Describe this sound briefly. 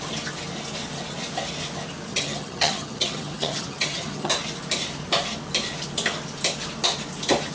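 Kitchen utensils clinking against bowls and dishes in irregular light clicks, over a steady low hum and water running in the sink as chicken is rinsed.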